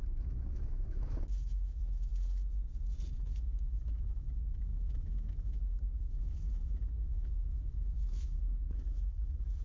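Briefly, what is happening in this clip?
Jeep Wrangler driving along a dirt forest road: a steady low rumble from the engine and tyres, with scattered clicks and rattles from gravel and the body.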